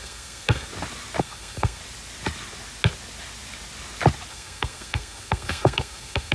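Hard stylus tip tapping on an iPad's glass screen while handwriting: a string of sharp, irregular clicks, a few spaced ones at first, then quicker from about four and a half seconds in.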